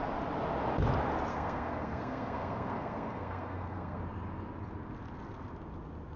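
A car door is shut with a single sharp slam about half a second in, followed by a few faint light clicks, over a steady background hush that slowly fades.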